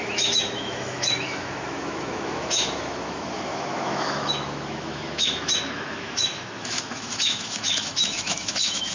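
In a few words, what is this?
robin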